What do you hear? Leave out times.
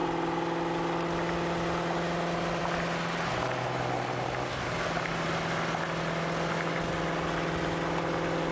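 2000 Ford Mustang GT's V8 exhaust running alongside at highway speed, its engine note holding steady pitches that shift up and down several times, over heavy road and wind noise heard from inside a car.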